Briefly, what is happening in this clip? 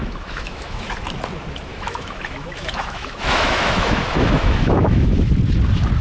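Shallow sea water sloshing and splashing around a person wading.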